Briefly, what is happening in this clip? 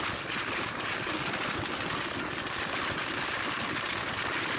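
Bangladesh Railway intercity passenger train running fast, heard from inside a coach by an open window: a steady rumble of wheels on the rails with many quick clicks and rattles.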